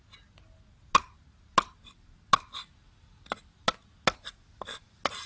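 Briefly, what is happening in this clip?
A knife chopping raw chicken feet on a round wooden cutting board, the blade striking through into the wood.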